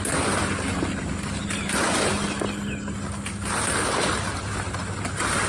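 Cacao tree leaves and branches rustling in swells as the tree is pruned by hand, with a few sharp snaps.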